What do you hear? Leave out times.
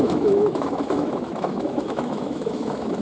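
Many racing pigeons crowded in a transport crate, cooing together in a continuous low chorus.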